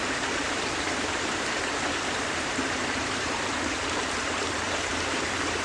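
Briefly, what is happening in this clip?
Creek water running over and between rocks: a steady rushing and trickling.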